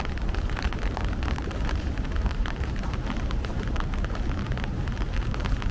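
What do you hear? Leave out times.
Steady light rain, with many single drops tapping close by over an even hiss and a low background rumble.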